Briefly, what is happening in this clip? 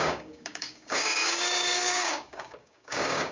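Power-tool whirring in short runs: a brief rush, a few clicks.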